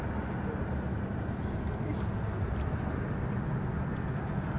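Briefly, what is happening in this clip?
Steady engine drone and road rush heard from inside a moving coach bus.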